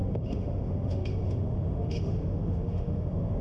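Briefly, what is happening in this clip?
Tennis rally.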